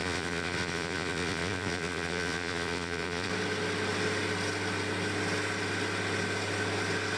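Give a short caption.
Heavy machinery running with a steady drone that stays the same throughout, as a wheel loader and corn-cob grinding equipment work.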